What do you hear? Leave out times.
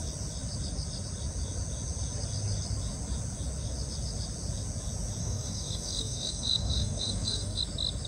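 Wild insects singing in chorus.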